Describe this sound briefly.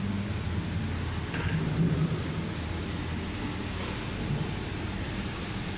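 Steady rumble and hum of a woodworking factory floor, with a low hum that swells and fades now and then.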